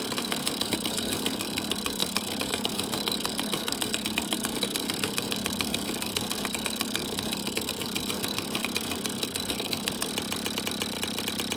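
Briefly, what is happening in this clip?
Rossi 81 two-stroke glow model engine, freshly rebuilt and fitted with a tuned pipe, on a test run: it holds a steady high-speed, high-pitched note with no change in speed.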